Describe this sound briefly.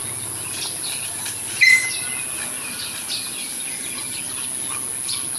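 Two loud, high bird calls.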